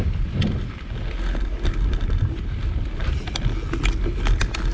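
Wind buffeting the microphone while a mountain bike is ridden along a trail, with scattered sharp clicks and rattles from the bike and the ground under its tyres.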